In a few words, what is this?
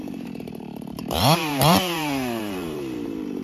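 chainsaw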